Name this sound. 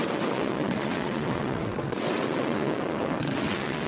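firework battery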